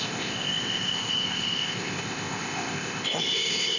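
Steady road noise from a vehicle driving along a city street. About three seconds in, a sudden louder hiss with shrill steady tones cuts in.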